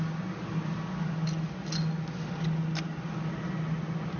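Steady low electrical hum of a claw machine, with a few sharp jingling clicks about one and a half, two and three seconds in as cash is handled.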